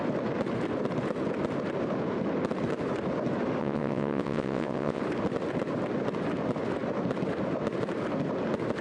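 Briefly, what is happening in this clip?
Aerial fireworks barrage: shells and rising comets going off in quick succession, a dense, unbroken run of bangs and crackle that blends into one continuous loud rumble.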